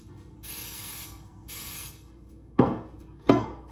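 Aerosol cooking spray hissing in two short bursts as a loaf dish is greased, followed by two loud knocks about three seconds in.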